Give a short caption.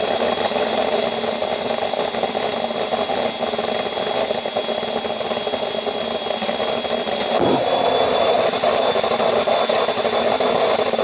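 Gas-turbine jet engine on a garden tractor running steadily with a high-pitched whine over a rushing noise.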